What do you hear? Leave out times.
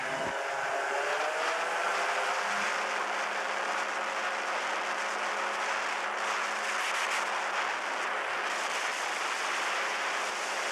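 Motorized hang-glider trike's engine throttling up for the takeoff run.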